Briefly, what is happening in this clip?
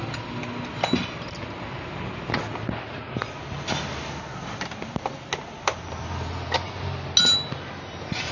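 Irregular light clicks and clinks as a rotary switch's threaded shaft and small metal parts are handled and fitted into a tower fan's plastic top cover. A low steady rumble runs underneath.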